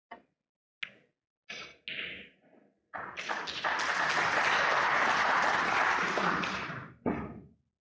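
Snooker balls clicking as the break-off is played: the cue ball strikes, clips the pack of reds and runs off the cushions. This is followed by a burst of audience applause lasting about four seconds.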